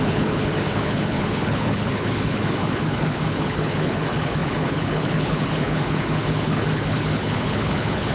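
Flexo folder-gluer printer running at production speed: a loud, steady mechanical din over a low hum.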